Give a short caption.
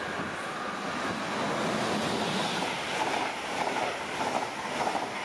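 A train passing at speed close by: a loud, steady rushing of wheels on rail.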